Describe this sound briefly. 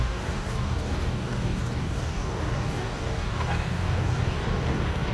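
Steady road traffic noise: cars running and tyres on pavement, a constant low rumble.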